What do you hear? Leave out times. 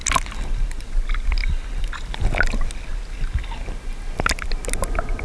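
Lagoon water lapping and sloshing against a waterproof camera housing held at the surface, heard as a steady low muffled rumble. About fifteen sharp clicks and knocks are scattered irregularly through it.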